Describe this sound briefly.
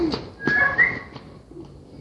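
Short, high whistled notes in pairs.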